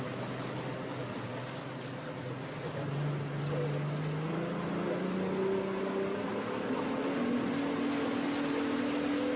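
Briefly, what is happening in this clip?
Boat engine running under way over a steady rush of water and wind.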